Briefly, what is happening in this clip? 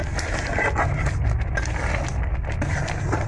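Metal spatula scraping and stirring in a steel kadhai of simmering semolina halwa, in short irregular strokes, over a steady low rumble.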